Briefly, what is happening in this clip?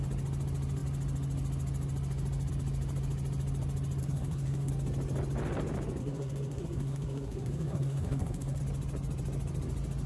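Helicopter in flight heard from inside the cabin: a loud, steady engine-and-rotor hum with a strong low tone, unchanging throughout.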